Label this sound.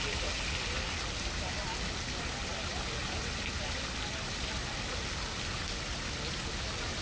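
rain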